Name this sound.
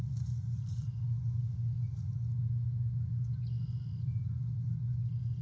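bald eagle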